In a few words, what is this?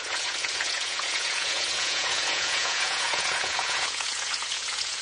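frying fish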